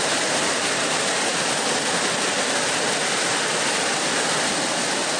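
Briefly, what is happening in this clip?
Spring-fed waterfall and cascades: a steady rush of water falling over mossy rocks into a stream.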